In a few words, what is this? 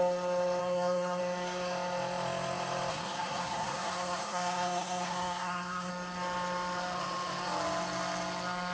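CNC router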